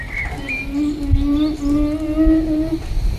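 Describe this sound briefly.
A person humming softly, a slow run of held notes that waver in pitch, with faint high chirps behind.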